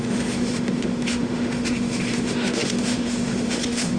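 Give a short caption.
Trading cards being flipped through by hand: faint soft clicks and slides of card stock, a few sharper snaps among them, over a steady low hum.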